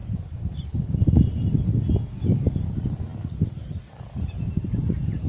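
Wind buffeting the microphone in uneven gusts, over a steady high-pitched drone of crickets or other insects.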